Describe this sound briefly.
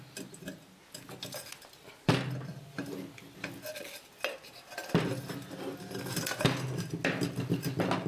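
Metal parts of an opened refrigerator compressor clinking, clanking and scraping as they are worked loose and pulled out of the steel shell, with irregular sharp knocks throughout.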